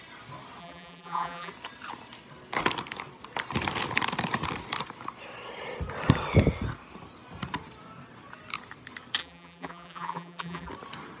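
Doritos tortilla chips crunched and chewed close to the microphone, with sharp crackles that are thickest about two and a half to six and a half seconds in, mixed with the crinkle of the foil chip bag as a hand reaches in.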